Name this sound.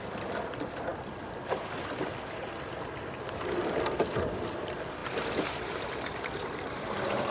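paddle splashing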